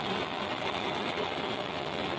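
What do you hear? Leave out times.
John Deere 4020 tractor engine running steadily under load while it pulls a 1408 rotary cutter (brush hog) through grass, the engine and cutter blending into one constant drone with no letup.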